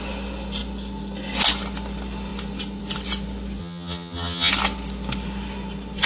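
Kitchen knife peeling and trimming the papery skin of an onion held in the hand: scattered small crackles and scrapes, with one sharper click a little under one and a half seconds in and a short flurry past the middle.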